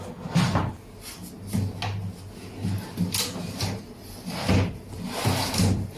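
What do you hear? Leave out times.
Drawers of a new white chest of drawers being slid open and pushed shut on metal slide runners: short sliding rushes and a string of sharp knocks as they close.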